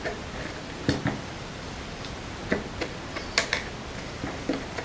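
Light, scattered clicks and taps of the plastic parts of a Volvo S40 power antenna mechanism being handled as its greased cable drum is seated in the motor housing. The sharpest click comes about three and a half seconds in.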